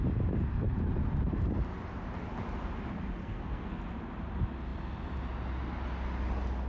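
A vehicle passing on the street, its noise swelling over a few seconds and fading near the end. Wind buffets the microphone in the first two seconds.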